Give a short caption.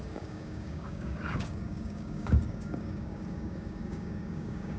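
Kawasaki C151 metro train pulling out of a station, heard from inside the carriage: a steady low rumble of wheels and running gear.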